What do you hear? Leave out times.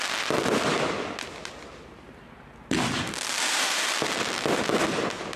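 A 30 mm compound firework cake firing its fanned volleys.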